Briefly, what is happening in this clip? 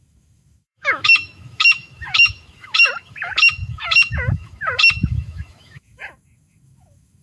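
Caged female grey francolin (teetar) calling.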